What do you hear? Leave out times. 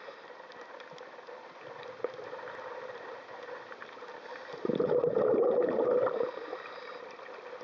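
Underwater sound.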